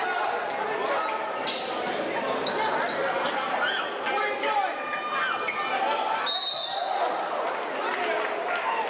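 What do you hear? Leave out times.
Basketball dribbling on a hardwood gym floor amid shouting players and crowd voices, echoing in a large gym.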